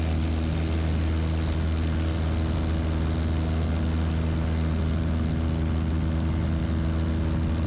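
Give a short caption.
A 180 hp Cessna 172's four-cylinder Lycoming engine and propeller running up to full takeoff power.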